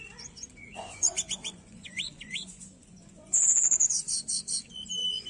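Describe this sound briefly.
Tledekan gunung songbird singing: phrases of high whistles, fast trills and repeated down-slurred notes, broken by short pauses.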